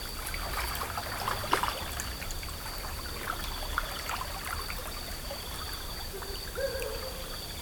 Lake shore, Kariba Lake, Sinazongwe, Zambia - listening to a full lunar eclipse over the lake....
Southern Province, Zambia, July 2018